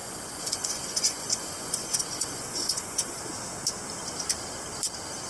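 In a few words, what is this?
butterfly knife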